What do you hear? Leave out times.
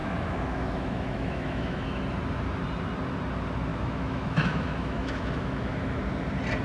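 Steady engine and machinery rumble of a construction site, with a low steady hum underneath.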